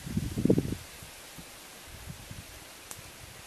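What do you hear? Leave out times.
Leaves and branches rustling as a person climbs and shifts about in a tree.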